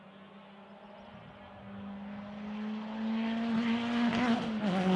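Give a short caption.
Toyota Celica race car's engine at high revs, faint in the distance and growing steadily louder as the car approaches.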